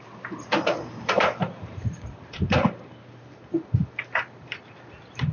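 A few scattered clicks and knocks as a Weber gas grill is handled at its control knobs, the sharpest about two and a half seconds in.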